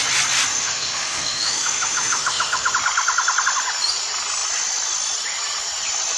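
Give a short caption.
Jungle ambience: a continuous high-pitched insect drone.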